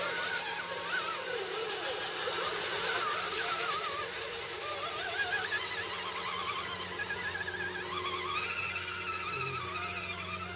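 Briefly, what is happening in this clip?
Electric motors and gearboxes of radio-controlled scale trucks whining, the pitch wobbling up and down with the throttle, over a steady hiss of water splashing as they drive through a muddy puddle.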